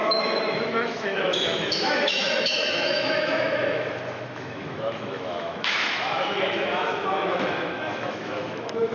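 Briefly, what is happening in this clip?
Basketball game sounds in a gym: a basketball bouncing on the hardwood floor as it is dribbled, as a string of short sharp strikes, with players' voices calling out, echoing in the large hall.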